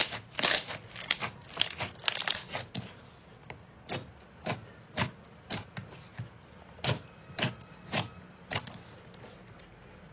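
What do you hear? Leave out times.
Translucent red jelly slime being stretched, pressed and folded by hand, giving sharp wet pops and clicks as the air pockets in it burst.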